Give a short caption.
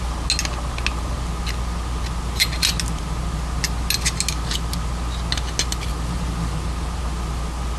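Scattered light metallic clicks and taps: needle-nose pliers working inside the head of a vintage Craftsman ratchet, and small steel parts such as the pawl and anvil being handled and set down.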